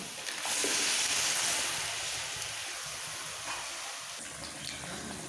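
Tomato puree poured into a steel pan of hot bubbling liquid, sizzling hardest about half a second in, then settling into a steadier sizzle. A few sharp clicks of a steel spoon against the pan near the end.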